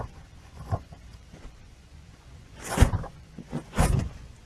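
Rustling and scuffing in wood-shaving cage bedding as small pets scurry through it, with two louder scuffs about three and four seconds in.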